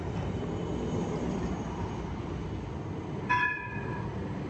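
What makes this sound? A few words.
tram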